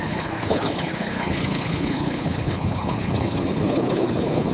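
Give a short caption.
Motorcycle engine running steadily while riding.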